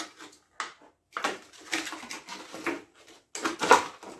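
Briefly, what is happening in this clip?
Stiff, heat-shrunk PET bottle plastic crinkling and crackling as it is handled and cut, a run of irregular crackles and clicks.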